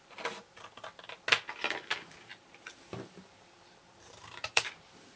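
Scissors snipping through white card: a run of short crisp cuts, the loudest about one and a half seconds in, then a last sharp snip near the five-second mark.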